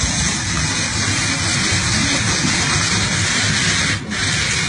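Apple peeling and cutting machine running, its blade scraping the skin off the apple: a steady noise, with a short break about four seconds in.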